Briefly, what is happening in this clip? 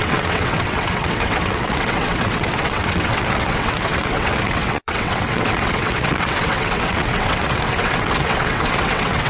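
Rain falling on a black vinyl umbrella, heard from beneath the canopy: a dense, steady hiss of drops with many small sharp taps as they strike.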